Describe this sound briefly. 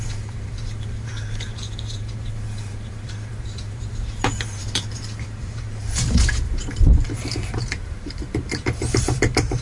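Kitchen utensil handling: a dozen or more separate sharp clinks and knocks of glass, bottles and a spoon against a glass measuring cup as sauce ingredients are added, over a steady low hum.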